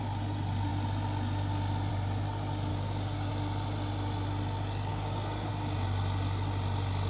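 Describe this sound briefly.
Diesel engine of a Case backhoe loader running steadily while it digs and loads soil, a low drone that swells and eases slightly as the machine works.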